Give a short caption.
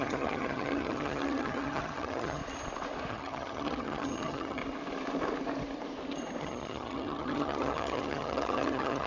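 Mountain bike rolling down a dry dirt trail, heard from the rider's own bike: a steady rattle and whir of tyres and frame over packed dirt and loose stones, with a constant hum underneath.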